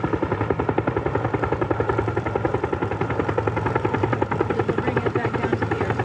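Helicopter flying overhead with an airplane slung beneath it on a long line, its main rotor chopping with a rapid, even beat.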